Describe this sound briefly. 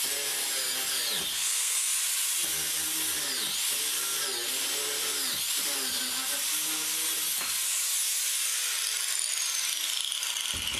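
Angle grinder with a cutting disc cutting through steel round bar.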